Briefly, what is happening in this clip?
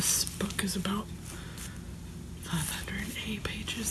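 Soft whispering mixed with scattered light taps and handling noises from a hardcover book being touched and lifted.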